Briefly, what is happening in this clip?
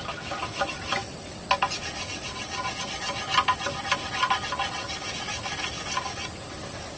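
Machete blade scraping the outer skin off a bamboo pole in quick, short, rasping strokes.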